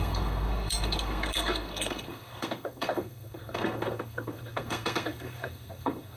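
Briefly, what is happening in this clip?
Scattered knocks and clunks of a thick oak plank being pushed against a wooden boat hull's frames and clamped in place.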